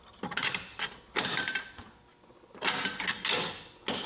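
Handling clatter from a yellow EST 278A-REL manual release pull station being fitted onto its back box: clusters of sharp plastic and metal clicks and knocks about a second apart, a couple with a brief metallic ring.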